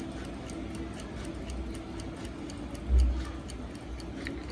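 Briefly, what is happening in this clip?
Westclox Scotty pocket watch ticking fast and evenly.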